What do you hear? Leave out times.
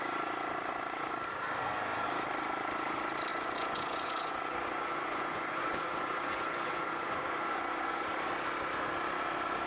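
Honda 250cc motorcycle engine running at a steady riding speed along a bumpy dirt track, heard from the handlebars, its pitch wavering slightly over a steady whine.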